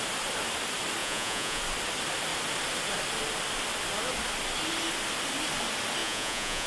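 Waterfall pouring steadily into its rock-walled plunge pool: a constant rush of falling water, with faint voices heard through it about halfway through.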